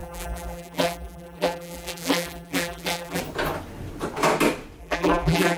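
White sneakers being put on: a string of about a dozen short knocks and scuffs as the soles tap and shuffle on a hard entryway floor, bunched most densely near the end.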